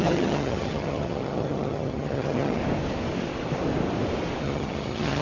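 Ocean surf breaking and washing up on a beach, with wind buffeting the microphone; the rush swells at the start and again near the end.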